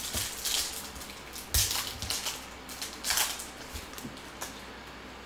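Foil trading-card pack wrapper crinkling as it is torn open by hand, followed by the cards being shuffled and slid against each other, in several short rustling bursts.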